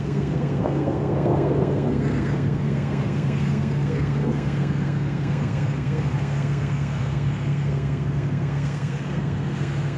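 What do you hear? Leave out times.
Cruise boat's engine running with a steady low drone, under wind buffeting the microphone and water washing past the hull.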